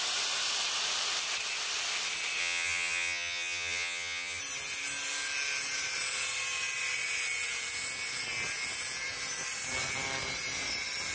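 Angle grinder with a thin cut-off disc cutting through aluminium channel: a steady, high-pitched grinding hiss, with its pitch dropping briefly near the end.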